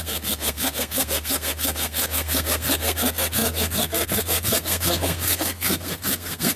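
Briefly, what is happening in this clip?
Hand pruning saw cutting through an orange-tree branch in quick back-and-forth strokes.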